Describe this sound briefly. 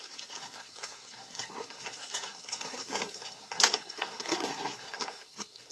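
Chicken curry being spooned and poured from an aluminium pressure cooker into a small steel bowl, with metal utensils clinking and scraping. Sharp metal clanks.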